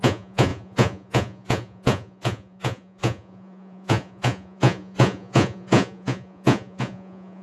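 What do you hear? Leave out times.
A hand hammer striking the edge of a thin sheet-steel panel clamped to a bench, bending the edge over.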